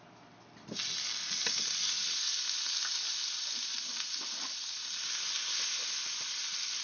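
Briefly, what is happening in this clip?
Pieces of pork frying in hot oil in a nonstick pan.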